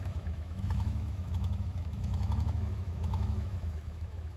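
Longtail boat's stern-mounted engine running, driving a propeller on a long shaft as the boat pulls away from shore. Its note swells about halfway through and drops near the end as the boat moves off.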